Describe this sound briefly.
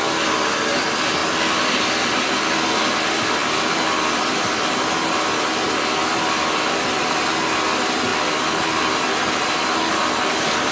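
Vapor Honing Technologies Weekend Warrior wet-blast cabinet in use.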